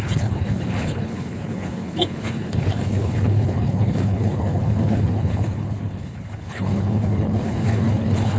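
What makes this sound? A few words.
bus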